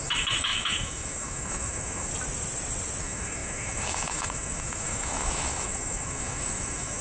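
Steady high-pitched chorus of insects such as crickets, pulsing without a break. Twice, about half a second in and again about four seconds in, another animal gives a short run of four or five quick chirps.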